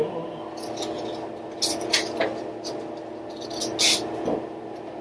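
Scissors snipping construction paper, cutting small notches: a few short snips about two seconds in and a louder snip about four seconds in, over a steady low hum.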